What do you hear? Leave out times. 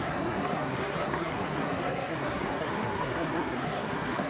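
Heavy rain pouring in a steady downpour.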